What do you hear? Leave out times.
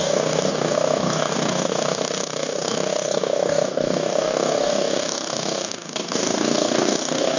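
Riding lawn mower's small engine running steadily at speed as it is driven around, its pitch rising and falling slightly.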